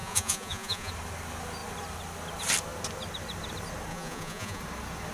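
Baby chicks cheeping faintly in short runs of quick high peeps, over a low steady background hum, with one brief rustle about halfway through.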